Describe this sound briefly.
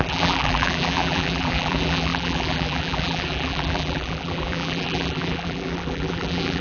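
Wind blowing across the microphone with lake water lapping at the shore and a floating pontoon dock, over a steady low rumble.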